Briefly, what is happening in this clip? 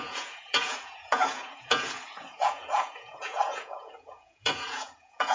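Metal spatula stirring and scraping thick tomato sambal in a metal wok.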